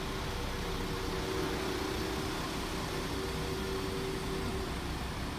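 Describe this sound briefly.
West Midlands Railway Class 172 Turbostar diesel multiple units running into the platform: a steady rumble of wheels on the rails with the hum of the underfloor diesel engines.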